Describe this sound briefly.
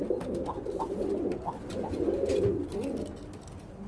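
Tippler pigeons cooing in a loft, several birds overlapping, with a few light clicks.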